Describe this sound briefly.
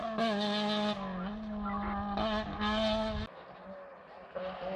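Rally car engine on a gravel forest stage, heard from a distance as it comes up the road, its note rising and falling with throttle and gear changes.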